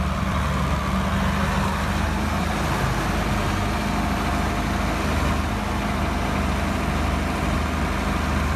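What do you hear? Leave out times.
Old tracked excavator's diesel engine running steadily as it digs and dumps soil.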